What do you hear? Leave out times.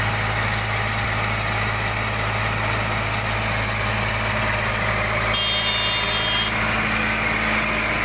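Tractor diesel engine running steadily at close range: a loud, even low drone.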